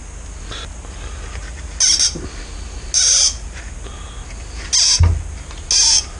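Four short scraping squeaks, about a second apart, as the piston and crankshaft of a Honda GX35 four-stroke engine are worked by hand, with a low knock just after the third. The parts move very stiffly, a sign that the engine is a little seized.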